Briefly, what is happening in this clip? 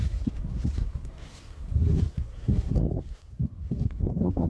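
Footsteps of a person walking across a grass lawn.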